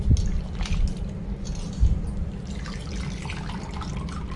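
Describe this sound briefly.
Water splashing and dripping in a bowl as handfuls of soaked tamarind are squeezed and lifted out of the washing water.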